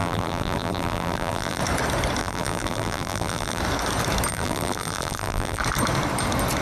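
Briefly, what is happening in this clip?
Hooked trout splashing and thrashing at the surface while being reeled in toward the bank, in irregular bursts over a faint steady background with scattered small clicks.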